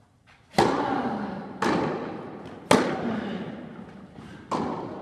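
Tennis serve and rally on an indoor court: the ball is struck by rackets and bounces, giving four sharp pops one to two seconds apart. Each pop has a long echo from the large hall.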